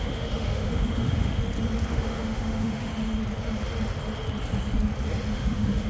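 Mountain bike with knobby tyres rolling along a concrete footpath: steady tyre noise and wind rumble on the microphone, with a faint steady hum running through it.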